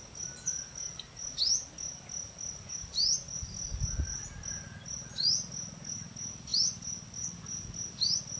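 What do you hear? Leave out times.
Garden insect chorus: a steady, high, pulsing cricket-like trill.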